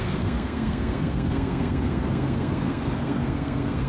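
A road vehicle's engine running steadily nearby, a low hum under a haze of traffic noise.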